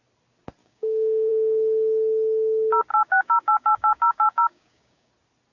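Telephone dialing: a click about half a second in, a steady dial tone for about two seconds, then a quick run of about a dozen touch-tone (DTMF) beeps, roughly seven a second.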